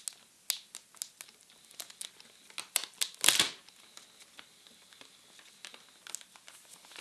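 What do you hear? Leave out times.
Clear plastic film crinkling and tearing as it is peeled off a cardboard iPhone box, in irregular sharp crackles.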